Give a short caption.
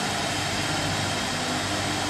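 Jam jar production line running: conveyors and filling and capping machinery make a steady, loud, unbroken noise with a constant hum beneath it.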